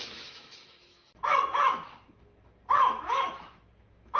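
Small dog barking in quick pairs of short yaps, three double barks about a second and a half apart, starting about one and a half seconds in.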